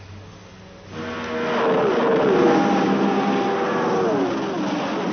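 A racing car engine starts up sharply about half a second in and runs loud. Its pitch falls twice.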